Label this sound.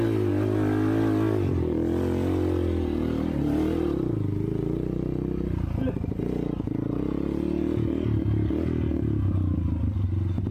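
motorcycle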